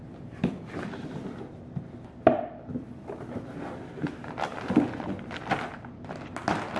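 Indoor handling noise: scattered knocks, clicks and shuffling over room sound, with one loud thud about two seconds in.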